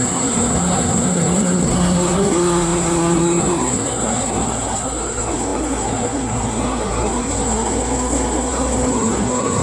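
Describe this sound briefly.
Diesel engines of loaded trucks, a Hino 500 and a Fuso light truck, pulling slowly up a steep climb under load.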